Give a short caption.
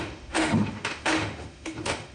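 GearWrench ratcheting wrench clicking as a bolt is turned.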